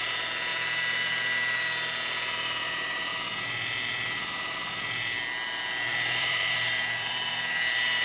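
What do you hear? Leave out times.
Electric power tool motor running at a steady high speed, giving an even, high-pitched whine whose level wavers slightly.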